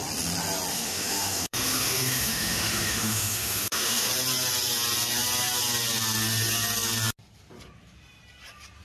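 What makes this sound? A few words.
rotary tool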